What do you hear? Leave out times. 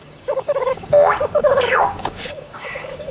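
Male black grouse display calls: a low bubbling cooing runs throughout.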